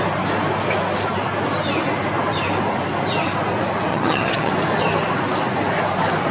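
Short, high cries from a small animal, each sliding down in pitch, repeating about once or twice a second over a steady background hiss.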